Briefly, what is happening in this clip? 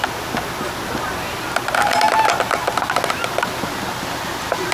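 Scattered sharp clicks and taps, with faint voices in between.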